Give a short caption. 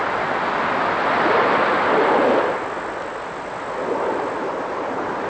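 Rough sea waves surging and breaking, with wind.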